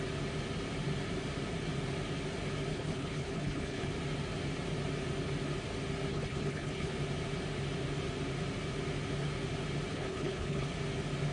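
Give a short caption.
Tower air fryer oven running, its fan blowing with a steady, unchanging hum and hiss.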